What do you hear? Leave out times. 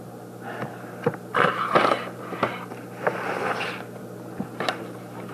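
Handling noise from a handheld camera: scattered clicks, scrapes and rustles as it is moved and uncovered, over a steady low hum.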